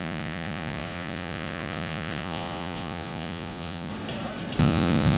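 Street noise with a low engine hum from traffic; about four and a half seconds in it turns louder and fuller.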